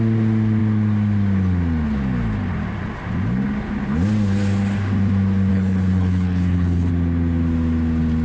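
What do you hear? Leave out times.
Toyota Celica Mk7's 1.8-litre four-cylinder engine heard from inside the cabin, with its intake butterfly valve removed and a modified exhaust. Its pitch climbs under acceleration and drops at each gear change.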